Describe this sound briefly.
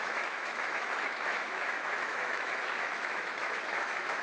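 Audience applauding.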